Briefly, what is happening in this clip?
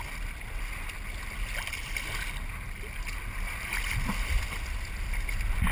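Steady rush of water along a sailing kayak's hull, with wind on the microphone.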